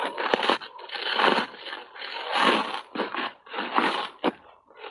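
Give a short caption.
Block ice coated in matcha powder being bitten and chewed: dense, sharp crunching and crackling of ice breaking between the teeth, with brief pauses between bites.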